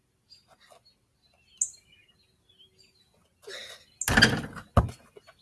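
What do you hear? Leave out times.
A few brief high bird chirps.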